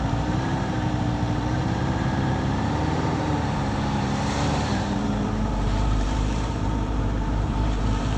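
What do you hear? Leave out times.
Motorcycle engine running on the move, its pitch rising and falling repeatedly with throttle and gear changes, over a steady rush of wind and wet-road noise.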